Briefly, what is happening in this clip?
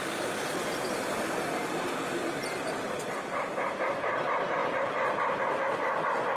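Steady background noise of a model railway exhibition hall.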